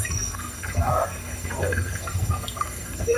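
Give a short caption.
Large pot of water with macaroni boiling hard: an uneven bubbling and gurgling over a low rumble.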